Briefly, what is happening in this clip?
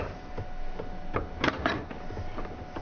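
Screwdriver and pliers scraping and clicking against the metal flange and rubber seal of a washing machine heating element, prying to work a stuck element loose from the tub. Irregular clicks, knocks and scrapes.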